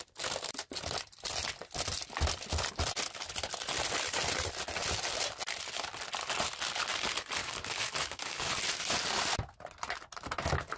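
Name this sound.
plastic packaging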